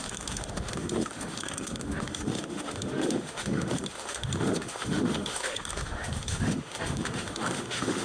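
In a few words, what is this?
footsteps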